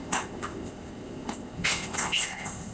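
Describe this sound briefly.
Kitchen utensils clinking and tapping against pots and dishes.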